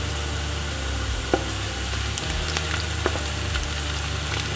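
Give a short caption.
Chopped onions going into hot oil in a stainless steel pot.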